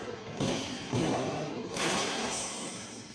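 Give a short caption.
Badminton rackets striking a shuttlecock during a doubles rally.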